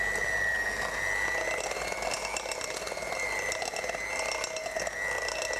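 Electric hand beater running on slow speed with a steady high whine, beating cake mix into a butter-and-egg mixture.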